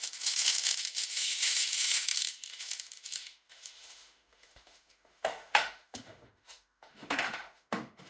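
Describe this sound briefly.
The clear plastic dust container of a Bosch BGS21X320 bagless vacuum cleaner is handled and taken apart, giving scattered plastic clicks and knocks.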